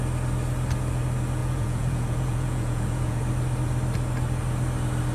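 Steady low hum of the BMW M5's 5.0-litre V10 idling, heard from inside the cabin with the climate control running, and a couple of faint clicks.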